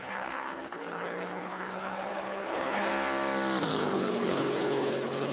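Bentley Continental GT3 race car's 4.0-litre twin-turbo V8 accelerating hard with a quick upshift about half a second in. The engine note climbs, then drops sharply as the car passes about three and a half seconds in, and it is loudest just after as the car pulls away.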